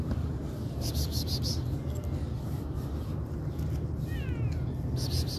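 Cat meowing faintly, two short falling calls: one at the start and one about four and a half seconds in. A steady low rumble and a few short bursts of high hiss run underneath.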